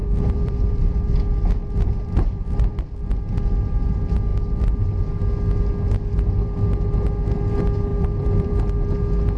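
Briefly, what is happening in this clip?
Airbus A320 cabin noise during the landing rollout, heard over the wing: a steady low rumble from the wheels and airflow, with a steady engine hum and scattered light knocks.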